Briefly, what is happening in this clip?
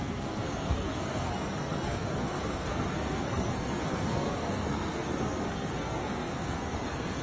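Steady wash of ocean surf breaking on a rocky shore, an even hiss with no pauses.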